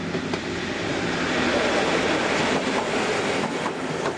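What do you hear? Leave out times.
A train passing close by. An engine hum opens the stretch.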